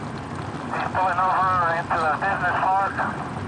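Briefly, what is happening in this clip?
Police car sirens yelping in several separate bursts over steady vehicle rumble.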